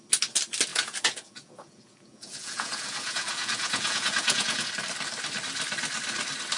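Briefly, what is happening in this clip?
Pancake batter being whisked briskly by hand in a plastic mixing bowl.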